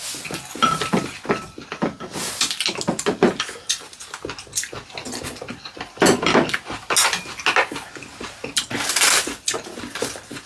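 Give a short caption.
Chopsticks and spoons clicking and scraping against ceramic bowls and plates during a meal, in quick irregular clicks, with mouth sounds of eating between them.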